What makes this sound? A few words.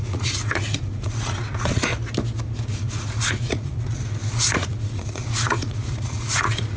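paper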